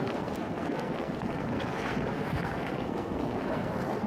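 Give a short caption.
Geothermal mud pots venting: steam and gas hiss and gurgle up through hot, watery mud in a steady churning noise, dotted with small pops and spatters.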